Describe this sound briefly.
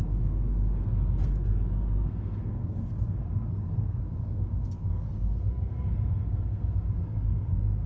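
Steady low rumble of a car driving slowly, heard from inside the cabin: engine and tyre noise, with a few faint clicks.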